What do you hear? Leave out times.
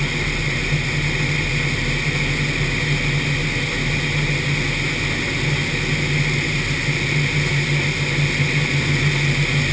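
P-51 Mustang's V12 engine running steadily in flight, heard from the cockpit as a loud, unbroken drone mixed with rushing air.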